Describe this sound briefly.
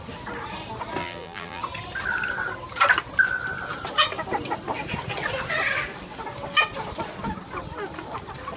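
Cambodian native village chickens clucking, with scattered short calls throughout.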